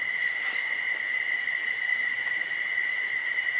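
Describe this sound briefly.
A pause in speech, filled by a faint, steady high-pitched tone in the background with a lighter hiss under it.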